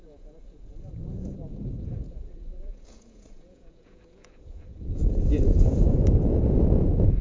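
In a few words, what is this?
wind noise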